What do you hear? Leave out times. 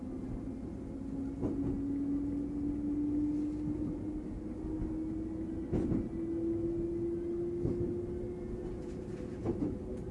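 Taiwan Railway EMU400 electric multiple unit running, heard from on board: a steady low rumble.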